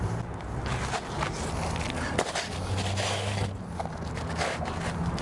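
An asphalt shingle being slid and pushed into line on the roof: a gritty scraping, with a faint knock about two and a half seconds in, over a steady low hum.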